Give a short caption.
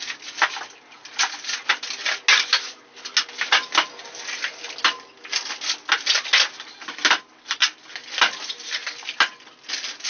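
Cardboard battery boxes being opened and the LiFePO4 cells taken out of their packing: irregular rubbing and scraping of cardboard.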